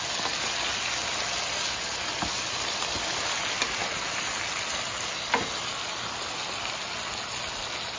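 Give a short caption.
Snails and sliced bell peppers in an oily pepper sauce frying in a pan: a steady sizzle with a few sharp pops of spitting oil.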